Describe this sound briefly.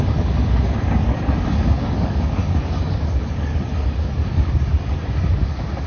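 Freight train cars rolling past.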